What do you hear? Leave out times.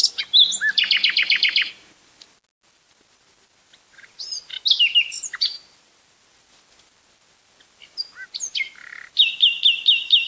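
A songbird singing faintly in three phrases of chirps and whistled notes. The first phrase ends in a rapid trill.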